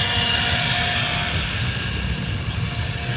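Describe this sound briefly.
KDS 700-size electric radio-controlled helicopter flying, its motor, gear whine and rotor blades running steadily.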